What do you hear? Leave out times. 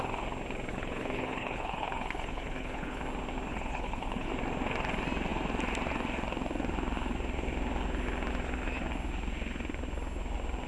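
Propeller aerobatic plane's engine, its pitch falling steadily as the plane flies past.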